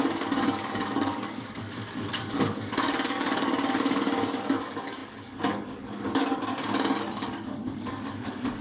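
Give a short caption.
Homemade two-knife drum wood chipper, driven by a 7.5 kW electric motor, chipping branches.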